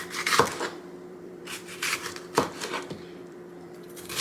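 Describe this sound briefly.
Chef's knife slicing a green bell pepper on a wooden cutting board: about a dozen separate knocks of the blade hitting the board, unevenly spaced. A faint steady hum runs underneath.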